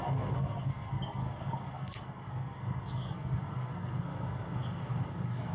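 Outdoor ambience by a pond: a steady low rumble, with brushing through grass in the first second as the angler walks to the water. A few faint short chirps and one brief click about two seconds in.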